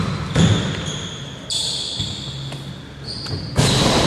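Basketball bouncing on the court during live play, with a few thuds of the ball and high-pitched squeaks of shoes.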